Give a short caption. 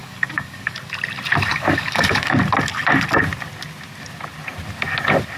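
Water slapping and splashing against a plastic kayak's hull in irregular short knocks while a spotted bay bass is fought to the boat and swung aboard.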